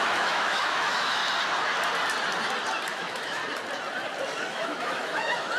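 A large audience bursts into laughter all at once and keeps laughing loudly, easing off a little part way through.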